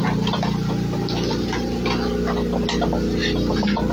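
Light, irregular clicks and ticks over a steady low room hum.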